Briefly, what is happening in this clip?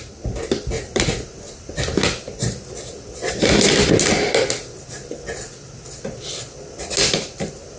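Pen writing on the paper side of a peel pouch: faint scratching strokes in short, scattered bursts. A few louder rustles come from the pouch being handled.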